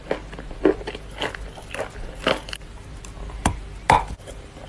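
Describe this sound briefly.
Dry clay being bitten and chewed.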